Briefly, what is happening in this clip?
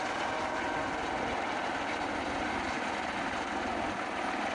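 Light helicopter flying close by: steady rotor and turbine noise with a constant whine.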